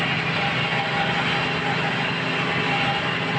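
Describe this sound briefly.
Small farm tractor's engine running steadily under load while plowing a field, with a steady high whine over the engine note.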